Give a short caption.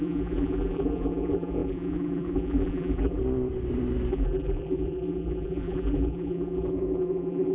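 Kawasaki H2 Carbon's supercharged 998 cc inline-four engine running under way. Its pitch climbs slowly and drops back several times, with a few sudden steps in pitch.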